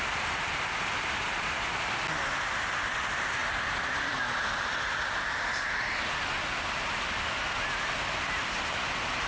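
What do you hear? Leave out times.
Steady, even hiss of background noise.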